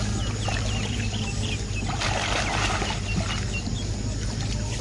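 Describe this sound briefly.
Muddy water splashing and sloshing as rice seedlings are pulled by hand from a flooded nursery bed.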